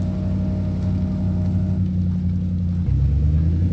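Jeep Wrangler's engine running at low speed, a steady low rumble; about three seconds in, its note changes abruptly and gets a little louder.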